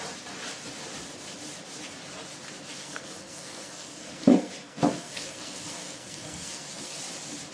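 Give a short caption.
A sponge rubbing faintly over a stainless-steel sink basin, spreading neat bleach.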